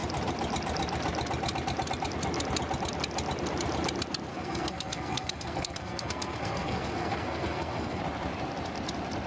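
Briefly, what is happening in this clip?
Long-tail boat engine running steadily under way, with a rapid, even knocking chug.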